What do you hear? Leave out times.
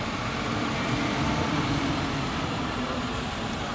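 Train rolling through the station, a steady rumble with faint tones.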